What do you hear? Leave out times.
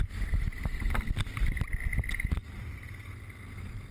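Chainsaw cutting through pine limbs.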